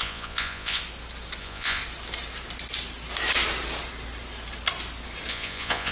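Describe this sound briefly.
Irregular small clicks and ticks of fingers working a plastic keyboard membrane ribbon into its board connector.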